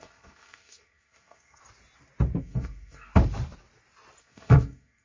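Homemade wooden bed frame of 2x4s and plywood being turned over and set down on its legs, with three heavy thuds and knocks about a second apart around the middle.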